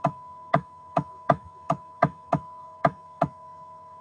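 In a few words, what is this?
clicks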